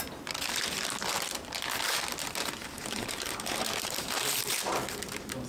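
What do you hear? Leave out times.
Crinkling and tearing of a paper-and-plastic gauze sponge packet as it is torn open by hand and the gauze pulled out, in irregular crackly bursts.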